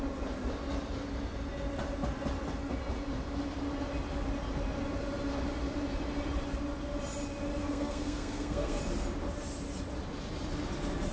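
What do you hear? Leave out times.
Multi-level autorack freight cars rolling slowly past, with a low steady rumble of wheels on rail and a steady squeal from the wheels, broken now and then by short high scrapes and squeaks.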